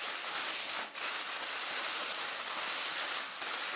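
Air-filled plastic bag of pork pieces, onion and spices being kneaded and squeezed by hand: loud, steady crinkling and rustling of the plastic, with two short breaks, about a second in and near the end.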